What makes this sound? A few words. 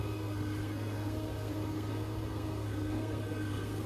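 excavator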